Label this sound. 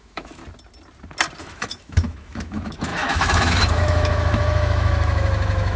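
car engine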